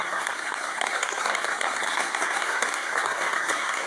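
Large crowd applauding, a dense, steady clapping.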